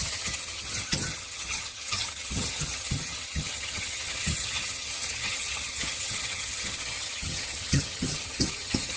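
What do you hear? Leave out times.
Eggs sizzling in a hot frying pan while a spatula stirs and scrapes them into scrambled eggs, with scattered clicks and scrapes of the spatula on the pan.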